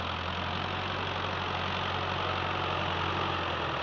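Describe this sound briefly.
New Holland farm tractor's diesel engine running steadily as its front blade pushes a heap of sand and earth into a trolley.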